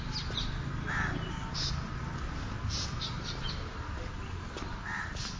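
Small birds chirping, short high chirps scattered throughout, over a steady low background rumble.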